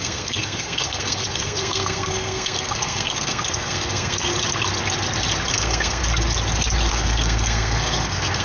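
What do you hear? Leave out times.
Small water fountain trickling and dripping, with scattered short plinks of drops.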